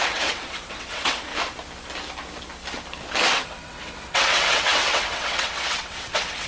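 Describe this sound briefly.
Paper crinkling and rustling in irregular bursts as it is handled, over a faint steady low hum.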